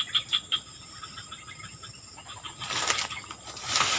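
Grass and brush rustling twice, about three and four seconds in, as a person crouches on a weedy bank. Faint rapid chirping and a steady high-pitched whine sound throughout.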